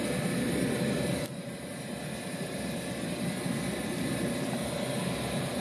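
Steady mechanical drone of outdoor refrigeration condensing units running, their fans and compressors making a constant hum. It dips slightly about one and a half seconds in.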